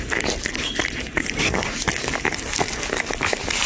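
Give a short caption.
Shih Tzu puppies scuffling in a fabric dog bed and tussling over a plush toy.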